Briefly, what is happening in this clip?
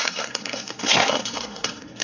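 Shiny foil wrapper of a trading-card pack being torn open and crinkled in the hands, with irregular sharp crackles.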